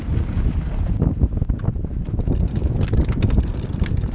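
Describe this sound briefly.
Strong wind buffeting the microphone on a heeled sailboat's deck, with water rushing along the hull.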